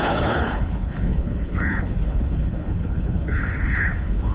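A crow cawing several times, with short harsh caws about two seconds in, a run of them around four seconds and another near the end. A louder rush of noise fills the first second.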